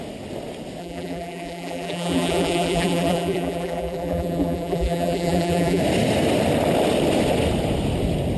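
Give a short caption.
Small waves breaking and washing up a sandy beach.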